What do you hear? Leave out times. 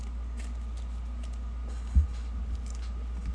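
Trading cards and packs being handled on a table: scattered light clicks and taps, with a few louder knocks, over a steady low hum.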